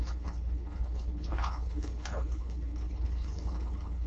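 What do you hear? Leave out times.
Steady low electrical hum from a security camera's microphone.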